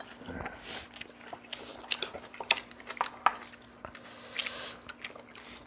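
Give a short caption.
People eating at a table: chewing and crunching mouthfuls.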